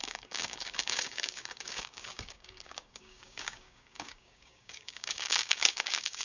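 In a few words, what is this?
card pack wrapper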